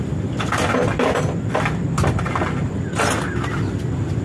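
Hand tools clinking and clattering as they are rummaged through in a toolbox tray, with a cluster of sharp knocks about a second in and another around three seconds in.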